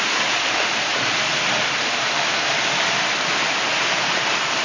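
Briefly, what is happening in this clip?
Several electric model trains running together on the layout's track, a steady whirring and rolling noise of motors and wheels on the rails.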